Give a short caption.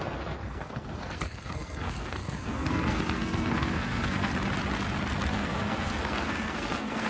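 Yamaha R15 V3's single-cylinder engine running under way.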